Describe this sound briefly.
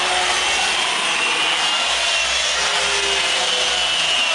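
Two-stroke chainsaw running and cutting into a wooden log during carving, its engine pitch wavering up and down as the load changes.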